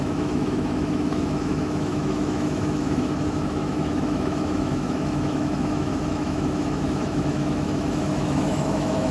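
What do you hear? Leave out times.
Bosch WAT28490NL front-loading washing machine spinning a load on its 1400 rpm spin-only cycle.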